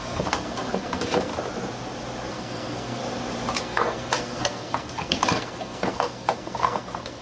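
Irregular plastic clicks and knocks as a doorbell chime's snap-on plastic cover and a screwdriver are handled against the chime box, with the loudest run of knocks about five and a half seconds in. A steady low hum runs underneath.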